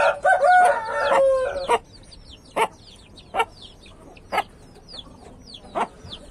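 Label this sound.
chicken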